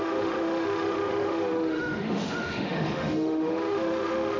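Steam locomotive's chime whistle blowing a chord of several notes in two long blasts with a break of about a second between them, over the running noise of the locomotive. It is sounded for a 'W' whistle post, the signal for a grade crossing ahead.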